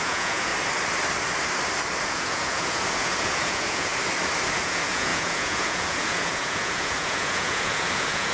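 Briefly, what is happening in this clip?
Moara Dracilor waterfall rushing, a loud, steady roar of falling water.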